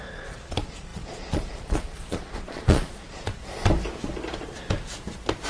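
Hands kneading and rolling a stiff gingerbread dough on a floured wooden counter: faint, irregular soft thumps and rubbing, with one firmer thump about halfway through.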